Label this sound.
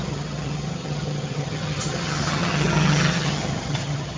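vehicle engine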